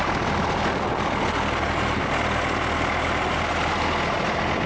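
Tractor engine running steadily while towing a trailer along a road, heard from riding in the jolting trailer bed, with low engine hum under a constant rumble of travel noise.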